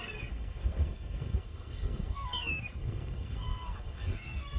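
Gulls calling: short, harsh cries that drop in pitch, repeated several times, some overlapping, over a low rumble.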